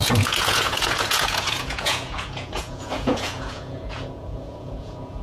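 A rapid run of small clicks and rattles for about two seconds, then a few separate clicks: kitchen items being handled.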